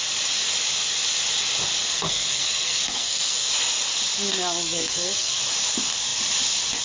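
Diced onion, carrot and fresh tomato sizzling steadily in hot canola oil in a frying pan while being stirred with a metal spoon, with a few sharp clicks of the spoon against the pan.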